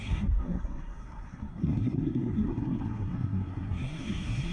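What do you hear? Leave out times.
Scuba diver breathing through a regulator underwater.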